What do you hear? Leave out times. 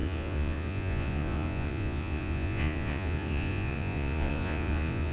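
An R160 subway train approaching and pulling into an underground station, growing louder over a steady low rumble.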